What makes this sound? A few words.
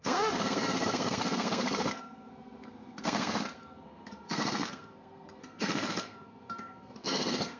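power tool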